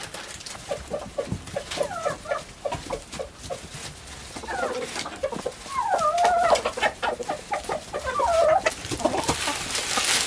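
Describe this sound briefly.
A flock of chickens clucking.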